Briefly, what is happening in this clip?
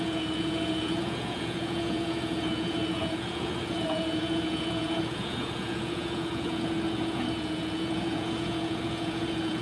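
Diesel engines of a JCB 3DX backhoe loader and a Swaraj 855 FE tractor running steadily while the backhoe digs and loads. The hum holds one pitch that wavers slightly.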